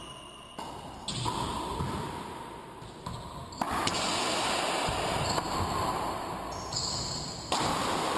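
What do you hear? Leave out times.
Racquetball rally: a string of sharp hits as the ball is struck by racquets and cracks off the walls and floor, each ringing out in the enclosed court.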